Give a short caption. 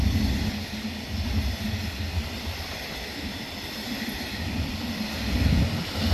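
A train running close by: a loud, steady low rumble of wheels on the track that swells and eases repeatedly.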